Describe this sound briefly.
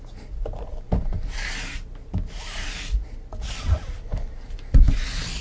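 Hands handling sealed trading-card boxes, making repeated rubbing and scraping noises.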